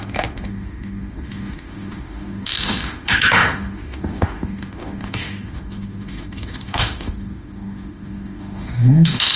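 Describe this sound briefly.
Small metal clicks and clinks of a screwdriver and tiny screws as a metal cable bracket is unscrewed and lifted off a laptop motherboard, with a few louder clattering knocks as parts are set down.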